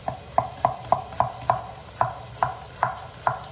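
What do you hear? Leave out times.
Cleaver chopping vegetables on an end-grain wooden cutting board.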